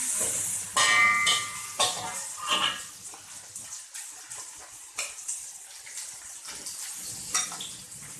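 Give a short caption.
Metal spatula scraping and clanking against a wok while ginger, garlic, shallots and lemongrass fry in hot oil with a steady sizzle. Many of the knocks ring briefly.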